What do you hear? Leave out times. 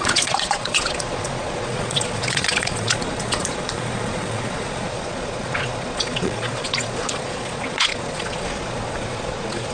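Thick tomato sauce being stirred and squished in a stainless steel bowl.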